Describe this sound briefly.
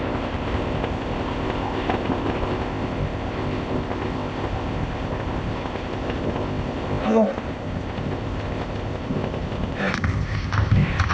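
Steady hiss of storm wind and rain around a sailboat, with wind buffeting the microphone.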